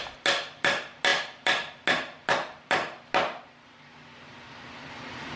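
Wooden mallet driving a 3/8-inch oak dowel into a hole in the edge of oak plywood: about ten sharp wooden knocks at a steady pace of roughly two and a half a second, stopping about three and a half seconds in.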